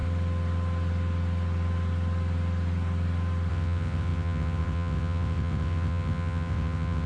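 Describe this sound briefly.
Megalift side-loading trailer's hydraulic power unit running steadily as its crane arms lift a container: a constant low hum with a thin steady whine above it.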